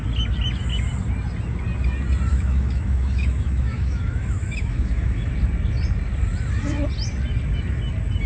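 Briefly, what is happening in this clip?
Outdoor ambience: a steady low rumble with small birds chirping faintly.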